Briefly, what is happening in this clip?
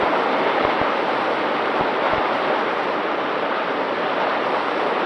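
Volantex Ranger 1600 RC plane in flight, heard from its onboard camera.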